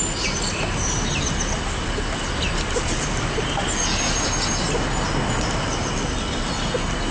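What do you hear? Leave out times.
Small birds chirping in several short bursts of high notes, over a steady background hiss and a faint constant high tone.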